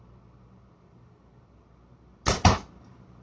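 A slingshot shot about two and a half seconds in: the .8 flat bands snap as an 11 mm steel ball is released, and a second sharp crack follows about a quarter second later. The shot missed the spinner target, and the ball sounded like it went through the catch box.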